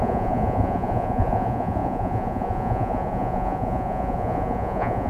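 Carrier Infinity 4-ton heat pump's outdoor unit running with a steady machine hum and low electrical drone, with a faint tick about four and a half seconds in.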